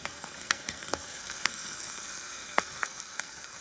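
Bacon sizzling on a portable barbecue hotplate: a steady frying hiss with scattered spitting pops.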